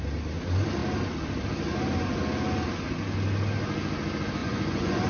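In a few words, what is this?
boat engine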